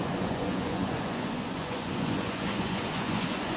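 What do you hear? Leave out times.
LogRipper-300 scragg mill running.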